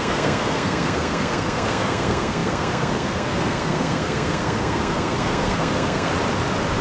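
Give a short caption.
Steady rushing of a large, fast-flowing river.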